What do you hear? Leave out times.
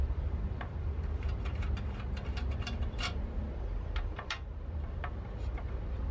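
Scattered metallic clicks, taps and clinks from handling a Mamod SE2a toy steam engine, as its burner tray is slid into place under the boiler and the boiler fittings are worked by hand, over a steady low rumble.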